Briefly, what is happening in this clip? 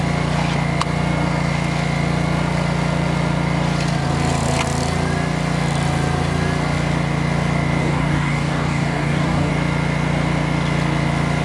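Barreto 30SG hydraulic stump grinder running at full throttle while its cutter wheel grinds into a large stump.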